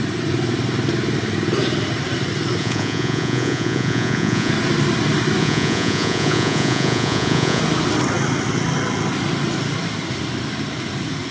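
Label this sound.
vehicle engine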